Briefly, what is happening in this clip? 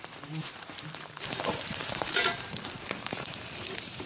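Campfire crackling.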